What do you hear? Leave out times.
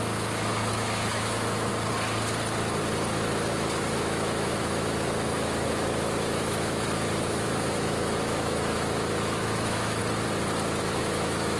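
Multi-purpose chopper-shredder running steadily under load, a constant machine hum with several steady tones as it shreds fresh green leaves and stems fed into its hopper.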